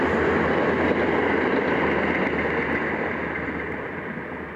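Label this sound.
train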